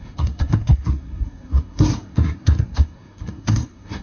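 Typing on a computer keyboard: an irregular run of quiet key clicks, several a second, with short pauses between bursts.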